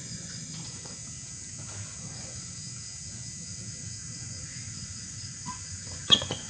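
Badminton rackets hitting a shuttlecock in a rally: a few sharp smacks in quick succession starting about six seconds in, over a steady chirring of crickets.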